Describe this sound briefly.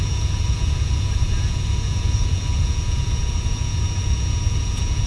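ATR 72-600 turboprop in cruise or descent, heard from inside the passenger cabin beside the propeller: a steady deep drone with two thin constant whines over it.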